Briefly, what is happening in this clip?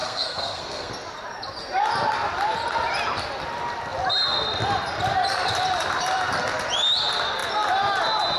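Basketball being dribbled on a hardwood gym court, echoing in a large hall, with indistinct voices of players and spectators.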